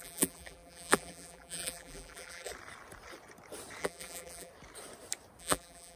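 Grohmann #4 survival knife cutting into a wooden stick, each bite of the blade a sharp snick or crack of wood: about eight cuts at irregular intervals, the loudest a little over half a second in.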